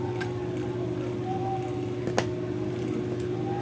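A laptop's parts being handled during disassembly, over a steady low hum: one sharp click about two and a half seconds in, with a fainter click near the start.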